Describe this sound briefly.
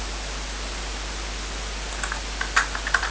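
Computer keyboard typing.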